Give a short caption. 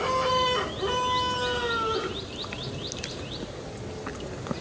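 Baby macaque crying.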